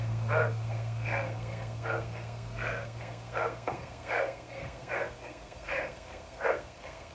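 A woman's sharp, rhythmic breaths during kettlebell swings, one with each swing, a little under one a second, about ten in all. A low steady hum fades out over the first half.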